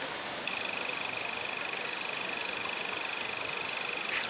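Steady chorus of insects, a high continuous buzz with a fainter pulsing trill beneath it that drops out briefly near the start.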